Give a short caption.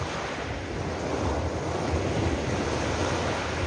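Small sea waves breaking and washing up a pebble beach.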